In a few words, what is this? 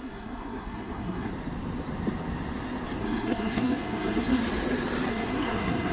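diesel locomotive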